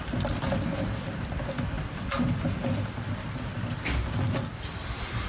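Boiled salted duck eggs clicking against one another and the basin as they are lifted by hand out of a basin of water and put into a plastic mesh net bag. A few sharp separate clicks, the loudest a little before halfway.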